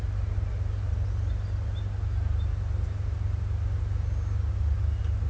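Steady low rumble of background noise picked up by the recording microphone, with a few faint short ticks.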